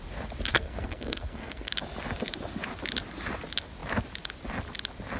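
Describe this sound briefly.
Highland cattle calf chewing bread close up.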